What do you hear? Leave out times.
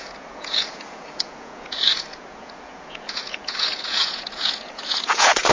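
Mini 4WD RC car driving, heard as short, irregular bursts of scraping noise.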